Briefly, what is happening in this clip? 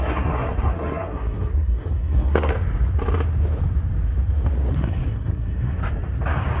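Surface-to-air missile launches: the rushing roar of rocket motors over a heavy low rumble, swelling again several times.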